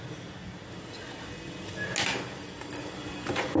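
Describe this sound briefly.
Thick rice-flour and jaggery dough being stirred in an aluminium pot with a wooden spoon, with a few knocks and scrapes of the spoon against the pot.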